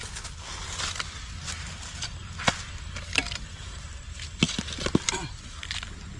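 Small hand hoes chopping and scraping into dry, packed soil, dug slowly and carefully, with a handful of sharp knocks in the second half.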